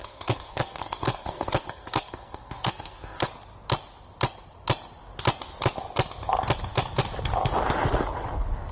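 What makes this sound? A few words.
paintball marker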